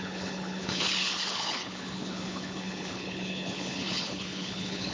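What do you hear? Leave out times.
Paper rewinding machine of a toilet-paper and kitchen-towel line running with a steady hum.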